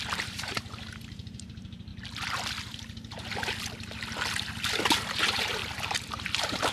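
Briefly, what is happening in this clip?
Shallow muddy water splashing and sloshing as hands thrash and scoop through it to grab a fish. The splashes come in irregular bursts that grow.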